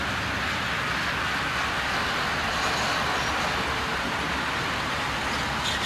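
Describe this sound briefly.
Diesel freight locomotives idling close by.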